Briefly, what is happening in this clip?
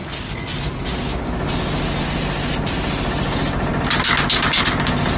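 Aerosol spray paint can hissing as it is sprayed onto a plastic scooter body panel, the hiss breaking off briefly again and again between presses and passes.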